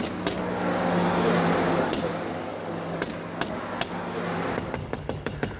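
Steady low hum of a car with scattered sharp taps and knocks, a quick run of them about four and a half seconds in; the hum fades away near the end.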